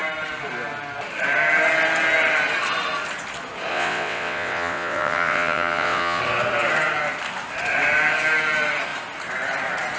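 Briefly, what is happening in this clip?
A flock of housed sheep bleating, many long wavering calls overlapping one after another.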